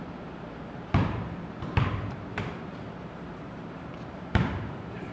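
A basketball bouncing on a rubber-matted floor: four separate thumps, the third fainter, each ringing briefly in a large wooden hall.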